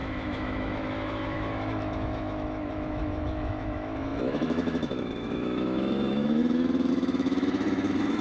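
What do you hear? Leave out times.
Dirt bike engine heard from the rider's helmet.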